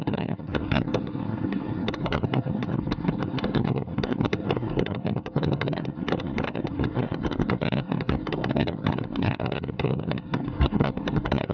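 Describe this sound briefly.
DF velomobile rolling at about 45 km/h on asphalt: steady tyre and road noise carried through the body shell, dense with small rattles and clicks.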